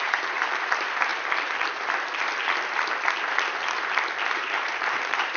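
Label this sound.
audience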